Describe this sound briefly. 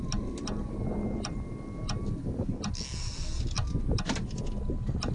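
Suzuki 30 outboard motor running with a steady low rumble.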